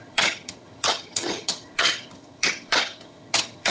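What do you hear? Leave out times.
Hand claps from two people playing a clapping game, palms clapping together and against each other's hands.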